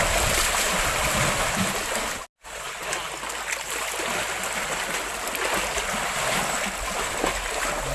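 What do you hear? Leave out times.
Lake water lapping and splashing against shoreline rocks, a steady watery wash.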